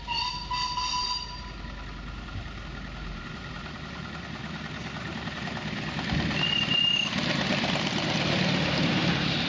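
Miniature steam locomotive's whistle sounding three short toots, then the locomotive and its riding cars running past on the raised track with a rumble that swells and fades. A brief high squeal comes about six and a half seconds in.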